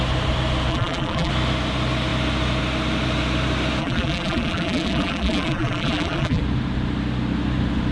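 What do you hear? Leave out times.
ABT-tuned Audi RS6-R Avant (C8) with its particulate filter deleted, its twin-turbo V8 idling with a steady deep drone and no revving. The sound changes abruptly a few times between takes.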